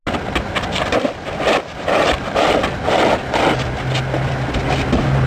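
Snow shovel pushed along snow-covered wooden deck boards, scraping in repeated strokes about two a second. A low steady hum joins in the background about three and a half seconds in.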